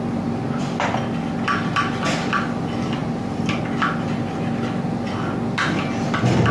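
Metal spoon clinking and scraping against a glass bowl while batter is stirred: about a dozen light, irregular clinks.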